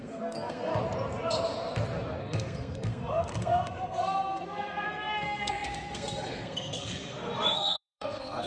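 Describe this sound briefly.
Live basketball game sound in a large gym hall: a ball bouncing on the hardwood floor, with players shouting and calling out.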